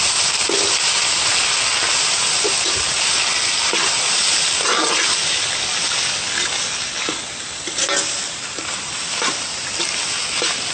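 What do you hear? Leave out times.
Goat blood frying in a large iron wok, with a steady sizzling hiss.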